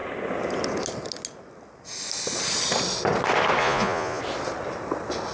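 Small novelty firework from a Comet set going off: a few sharp clicks, about a second of fizzing hiss, then a sudden burst of crackling pops that dies away.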